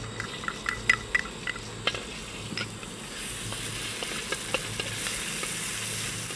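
Crushed garlic frying in a little hot oil in a wok and being stirred with a wooden spatula. Light clicks and scrapes of the spatula on the pan come in the first half, then a steady sizzle builds from about halfway in.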